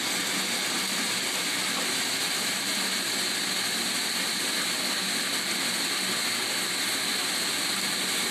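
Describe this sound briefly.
Heavy hail and rain falling hard, a steady hiss with no breaks.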